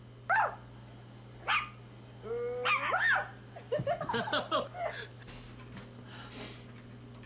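Short, high yips and whining cries of a small pet animal: two single brief calls about a second apart, then a longer gliding cry and a quick cluster of calls in the middle.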